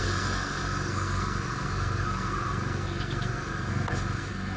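Blade 130X micro RC helicopter's rotor winding down on the ground: a faint whine falls in pitch and fades over the first few seconds, over a steady low hum. A single sharp click about four seconds in.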